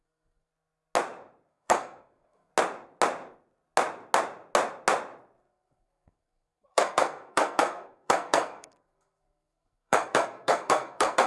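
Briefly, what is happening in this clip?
Pistol shots fired in rapid succession during an IPSC stage, in three quick strings of about seven to nine shots each with short pauses between them. Each shot is a sharp crack with a short reverberant tail.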